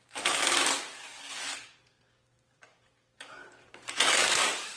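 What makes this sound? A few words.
impact driver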